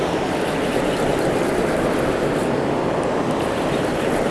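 Fast river current rushing steadily, an even, unbroken wash of water noise.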